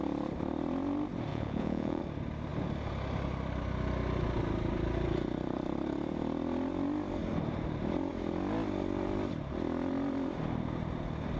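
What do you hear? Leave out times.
2015 Husqvarna FE350's four-stroke single-cylinder engine running under way on a dirt trail, its pitch repeatedly rising and falling as the throttle is opened and rolled off.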